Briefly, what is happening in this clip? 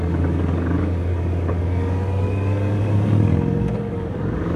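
Kawasaki Z900's inline-four engine running on the move, with repeated rising tones as it revs up and accelerates.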